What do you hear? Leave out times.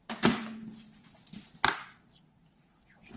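Metal two-stroke snowmobile engine parts clanking and knocking against each other and the steel parts tray as they are handled, a string of separate sharp clanks.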